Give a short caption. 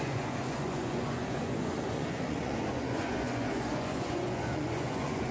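Field of dirt super late model race cars running laps, their V8 engines making a steady, loud, unbroken drone.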